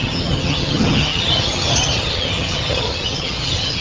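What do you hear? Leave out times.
Many caged songbirds chirping and twittering at once, a dense chorus of high chirps and trills over a low hum of market background.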